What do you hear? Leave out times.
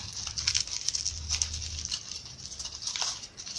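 Aluminium foil crinkling and crackling in irregular bursts as it is squeezed and wrapped around a wire figure.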